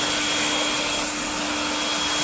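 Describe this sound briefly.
Corded electric Bosch UniversalGardenTidy 3000 garden blower-vacuum running, blowing leaves: a steady motor whine over rushing air.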